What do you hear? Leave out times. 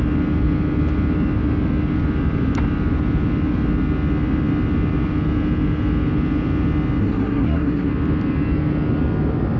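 Boeing 737 jet engines at climb power after takeoff, heard inside the passenger cabin: a steady, loud rumble with a low hum and several steady whining tones over it.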